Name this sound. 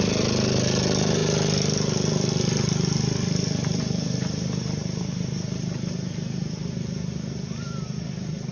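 vehicle engine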